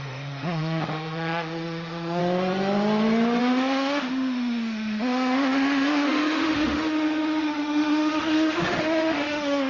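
Race car engine revving hard, its pitch climbing and dropping back sharply several times as the car accelerates, lifts off and accelerates again, then falling away near the end.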